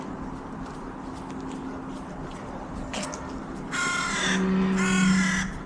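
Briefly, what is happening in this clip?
A crow cawing in two bouts of about five caws each.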